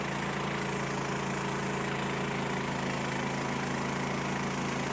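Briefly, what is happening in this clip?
Band sawmill's engine running steadily at an even pitch, with no change in speed.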